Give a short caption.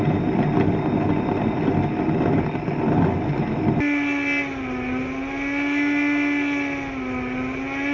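Joyoung soy milk maker's motor grinding black soybeans: a loud rough grinding noise.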